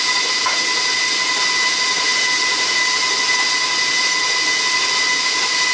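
Electric stand mixer running steadily, its beater whipping cream cheese and lemon curd in a steel bowl: an even motor whine over a hiss.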